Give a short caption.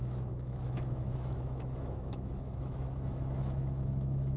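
Clunks and knocks of someone getting into a vehicle.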